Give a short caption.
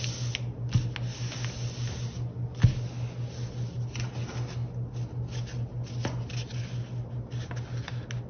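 A sheet of paper being folded into a paper airplane by hand on a tabletop: rustling and sliding as it is handled, with occasional sharp snaps and taps as folds are creased down. A steady low hum runs underneath.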